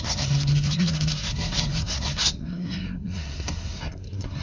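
Toothbrush scrubbing a water-damaged phone's circuit board wet with board-cleaning solution, in rapid back-and-forth strokes that stop about halfway through; a few faint clicks follow. The scrubbing clears the board of corrosion after the water damage.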